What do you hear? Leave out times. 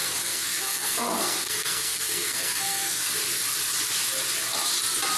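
Chicken pieces sizzling gently in an uncovered aluminium pot, a steady hiss.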